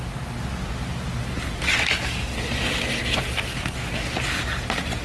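Clear plastic packaging bag crinkling as it is picked up and handled, with a few sharp clicks and taps, the loudest about one and a half seconds in. A faint steady low hum runs underneath.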